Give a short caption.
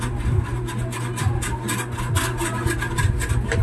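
Crackling and rustling of the clear plastic wrapping on a solar floodlight as it is handled, in many small irregular crackles, over a steady low hum.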